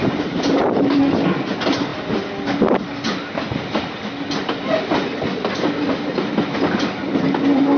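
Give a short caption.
Wheels of a heritage railway coach running over jointed track, clicking at uneven intervals.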